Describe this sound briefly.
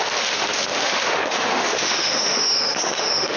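Masses of New Year's Eve fireworks going off across a city at once: rockets and firecrackers popping and crackling in a dense, unbroken barrage.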